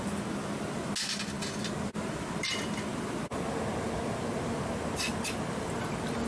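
A few sharp metal clinks as a stainless steel cup and wire grill are set on a small folding camp stove, then water poured into the cup, over a steady background hiss.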